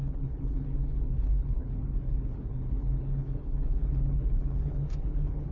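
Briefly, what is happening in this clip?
Toyota Rush driving along a rough rural road, heard from inside the cabin: steady low engine and road rumble.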